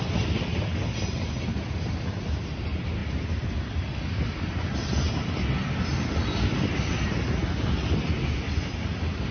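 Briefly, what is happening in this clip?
Covered hopper cars of a grain train rolling steadily past at close range: the steel wheels run on the rails in a continuous loud rumble.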